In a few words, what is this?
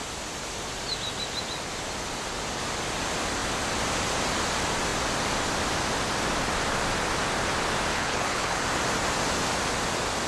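hiss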